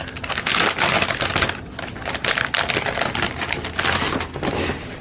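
Clear plastic sticker sleeve crinkling and rustling as it is handled, denser and louder in the first two seconds, then lighter rustles.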